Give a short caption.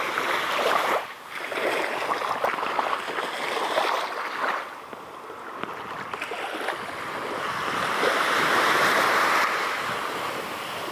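Gentle surf washing onto a sandy beach.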